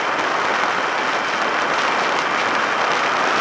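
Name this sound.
wind noise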